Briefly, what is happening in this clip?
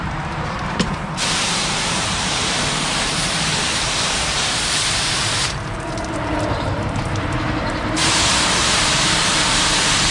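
Water spraying from a hose onto a car door panel in three rinsing bursts, each a steady hiss that starts and stops abruptly, with quieter washing sounds and a low hum between them.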